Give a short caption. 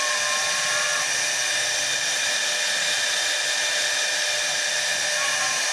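CNC router spindle, an air-cooled high-speed spindle motor, running with a steady high whine as its bit engraves letters into a wood board. A few short wavering tones come and go over it.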